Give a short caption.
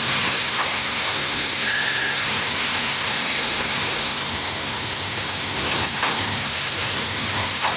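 Automated screw-driving assembly machine running: a steady low hum under a constant high hiss, with faint, irregular clicks.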